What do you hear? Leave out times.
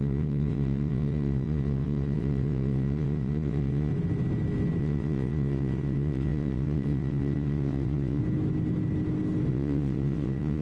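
Boeing 767-300 on its takeoff roll, heard from inside the cabin beside the wing.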